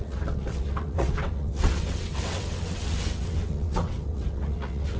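Scattered light knocks, clicks and rustling as someone moves about a kitchen out of view, over a steady low hum.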